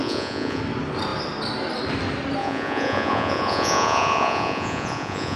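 Basketball game sounds echoing in a large gym: a ball bouncing on the hardwood, short high sneaker squeaks, and players' voices and calls.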